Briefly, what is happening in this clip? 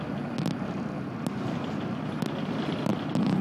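Moving bus heard from inside the cabin.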